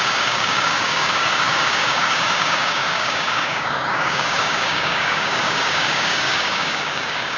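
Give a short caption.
Blowtorch flame hissing steadily.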